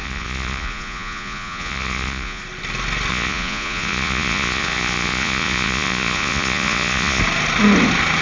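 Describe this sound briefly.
Go-kart engine running at speed, heard close up from a camera mounted on the kart.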